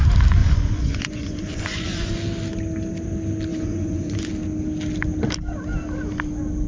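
Steady electric hum, as of a bass boat's trolling motor running at low speed, setting in about half a second in. A low rumble fills the first second, and a few sharp clicks come about a second in and again near five and a half seconds.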